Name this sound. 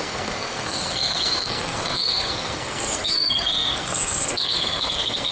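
bird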